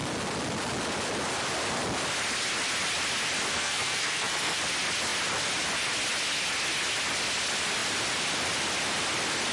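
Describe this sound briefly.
Loud, steady rushing noise of wind and road buffeting a phone microphone in a moving car at highway speed.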